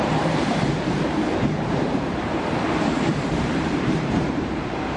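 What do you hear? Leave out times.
25T passenger coaches of a non-stop train passing a platform at speed: a steady, loud rushing rumble of wheels on the rails and moving air.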